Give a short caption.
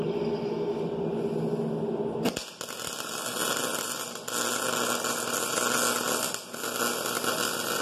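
MIG welder: a steady electrical hum.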